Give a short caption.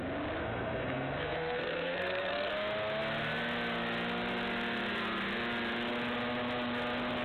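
A 2002 Arctic Cat ZR600 EFI snowmobile's two-stroke twin engine accelerates hard.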